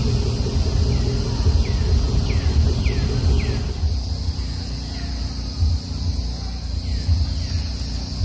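An SUV's engine running low as it moves a trailer into position, easing off about three and a half seconds in. Insects buzz steadily throughout, and a bird gives a string of short falling chirps.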